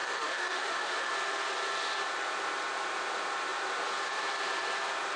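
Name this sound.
electric motor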